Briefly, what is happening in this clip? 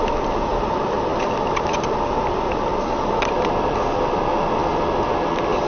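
Steady drone of a double-decker bus heard from inside on the top deck, its engine running with a constant hum and a few faint clicks and rattles.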